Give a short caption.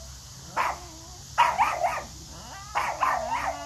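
A dog barking at a cat.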